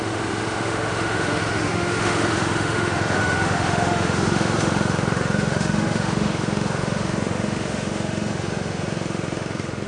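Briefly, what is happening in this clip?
Ride-on lawn mower engine running steadily as it mows.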